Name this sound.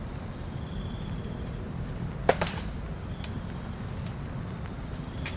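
wooden poles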